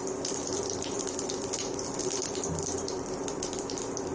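Cumin seeds sizzling and crackling in hot oil in a kadhai: a steady hiss dotted with many small irregular pops as the seeds fry for the tempering. A steady low hum runs underneath.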